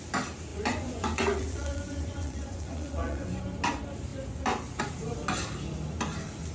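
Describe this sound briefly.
Knife blade chopping and scraping an egg and tomato filling on a hot steel griddle.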